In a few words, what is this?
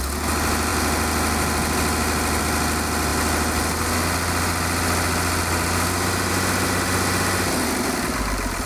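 diesel engine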